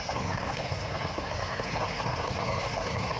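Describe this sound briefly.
Squares of steamed gram-flour and coriander dough (kothimbir vadi) deep-frying in hot oil in a kadhai: a steady sizzle that grows a little louder, with a few sharp pops.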